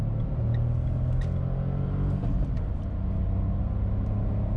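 Renault car driving on the road, heard from inside the cabin: a steady low engine hum with tyre and road noise.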